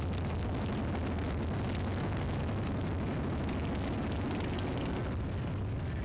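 Engines of several cruiser and touring motorcycles running as the bikes ride past close by one after another. The sound is very loud, at the edge of overloading the recording.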